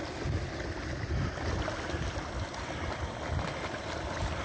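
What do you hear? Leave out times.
Shallow, clear stream rippling and trickling over a gravel bed.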